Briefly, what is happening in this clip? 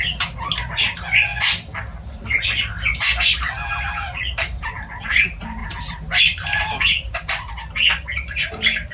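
Budgerigar warbling and chattering without a break, a fast run of sharp clicks, squawks and short warbled phrases.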